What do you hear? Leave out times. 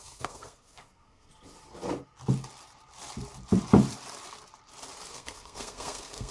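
Clear plastic wrapping crinkling and rustling as a cordless hammer drill is unwrapped.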